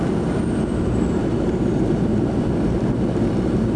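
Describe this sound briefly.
A vehicle's engine and tyres on a snow-covered road, heard from inside the cabin as a steady low drone while driving. A humming engine note holds steady.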